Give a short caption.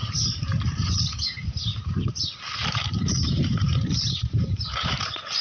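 Small birds chirping over and over, with low scraping and rustling of dry soil as a toy backhoe's bucket is dragged through the dirt by hand.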